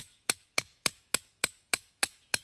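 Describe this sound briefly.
Tent pegs being hammered into the ground while a pup tent is pitched.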